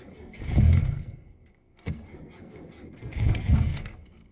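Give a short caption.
Rustling and a few sharp clicks of handling.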